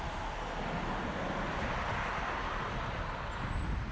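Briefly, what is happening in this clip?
Steady road and wind noise from a moving car: a low rumble under an even hiss.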